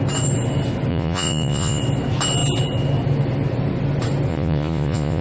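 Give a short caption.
Steady low background hum.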